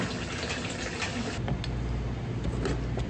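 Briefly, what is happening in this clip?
A plastic ladle scoops cubed tofu out of a tub of water and drops it with zucchini and green onion into earthenware ttukbaegi bowls, making light watery sloshing.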